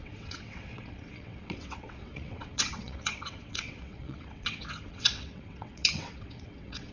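Close-up eating sounds of a person chewing fried pompano, with irregular sharp crunching and smacking clicks, a few louder ones standing out.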